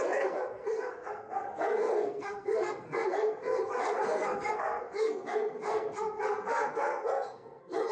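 Many dogs in shelter kennels barking at once without a break, the barks overlapping into a continuous din.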